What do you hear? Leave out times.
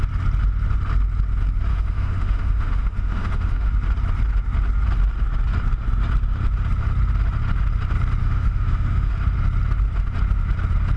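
Motorcycle engine running at a steady cruising speed, a constant low rumble with a steady higher hum above it and no change in pace.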